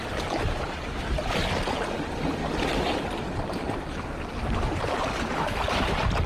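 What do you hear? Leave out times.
Sea waves washing against the rocks with wind buffeting the microphone in irregular gusts.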